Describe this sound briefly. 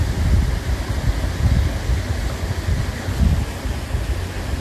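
Wind buffeting the microphone in uneven low gusts over a steady, even rushing hiss.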